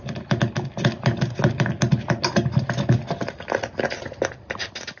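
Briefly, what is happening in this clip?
Metal hand whisk stirring thick milk pudding in a stainless steel pot, its wires knocking and scraping against the pot in quick, uneven clicks.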